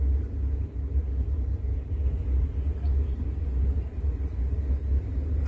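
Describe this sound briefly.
A steady low rumble throughout, with a few faint light clicks of chopsticks against a stainless steel bowl and plate as food is pushed across.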